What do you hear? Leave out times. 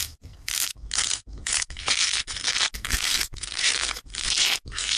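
Hands squeezing and pressing balls of foam-clay slime.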